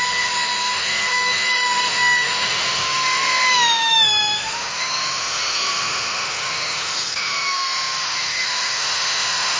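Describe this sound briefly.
Electric random orbital sander running with a steady hum that slides down as it is switched off.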